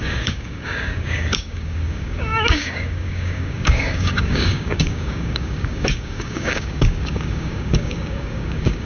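A long-handled garden hoe striking and breaking up soil, about one sharp knock a second. A short call rising in pitch comes through about two and a half seconds in.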